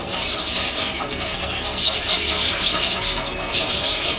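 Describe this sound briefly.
Birds chirping and peeping in a continuous high-pitched chatter, with frequent louder individual chirps, over a faint steady hum.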